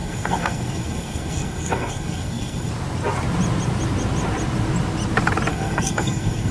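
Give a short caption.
Nuttall's woodpecker nestlings begging from inside the nest cavity: runs of short, very high-pitched notes, repeated over and over. A few sharp clicks stand out above them.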